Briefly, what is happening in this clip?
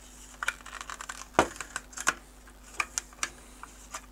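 Irregular small clicks and knocks of a thin aluminium sheet cover being handled and pressed onto an airsoft AK receiver during a test fit.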